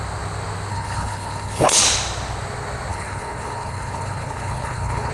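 A golf tee shot: a single swish of the club and the crack of the clubhead striking the ball, about two seconds in.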